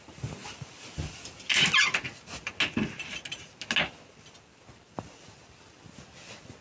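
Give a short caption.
Scattered small knocks, footsteps and handling noises in a small room.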